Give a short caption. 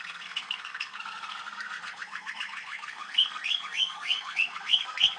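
Caged canaries singing: long runs of rapid trills and repeated notes with only short breaks, more than one bird overlapping.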